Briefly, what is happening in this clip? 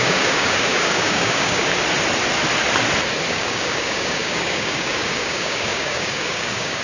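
Steady rushing of a shallow stream running over rocks.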